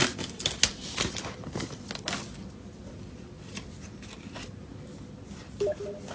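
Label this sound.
crinkling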